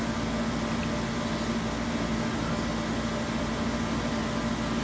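Steady low hum with an even hiss of room background noise, unchanging throughout, with no distinct handling sounds.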